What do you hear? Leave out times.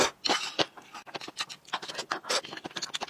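Close-miked eating of thick noodles in a spicy sauce: loud, wet slurps as strands are sucked in, in several spells, with chewing and lip-smacking clicks between them.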